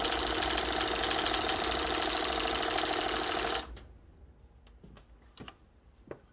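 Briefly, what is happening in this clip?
Speedway SW-1341VS compound-feed, cylinder-bed industrial sewing machine (a Juki LS-1341 copy) running at speed with an even, rapid stitch rhythm, sewing through a single layer of light leather.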